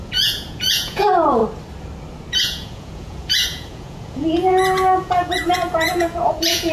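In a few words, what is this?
squeaky toy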